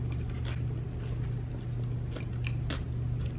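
Close-miked mouth sounds of chewing a bite of samosa chaat: short wet clicks and soft crunches a few times, the clearest about two and a half seconds in, over a steady low hum.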